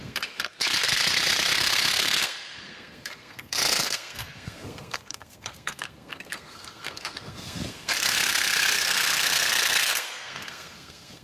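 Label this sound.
impact driver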